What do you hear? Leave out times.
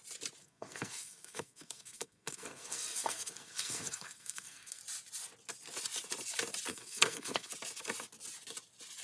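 Paper rustling and crinkling from a handmade junk journal as its pages are turned and small tucked-in paper cards are pulled out and unfolded: an irregular run of short scrapes and crackles.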